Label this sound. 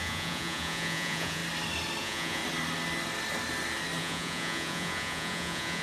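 robot vacuum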